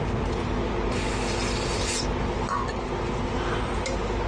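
Paper shop towel rustling and rubbing as greasy brake pad hardware is wiped clean, loudest for about a second starting a second in. A sharp click comes a little past halfway and a smaller one near the end, over a steady low hum.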